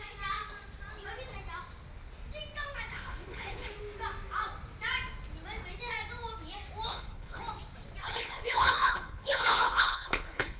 Madang Road, Shanghai - soundwalk
Walking in the noisy street, Then enter the old community inside, Pedestrians, Traffic Sound, Binaural recording, Zoom H6+ Soundman OKM II ( SoundMap20131126- 33)
Shanghai, China, 26 November 2013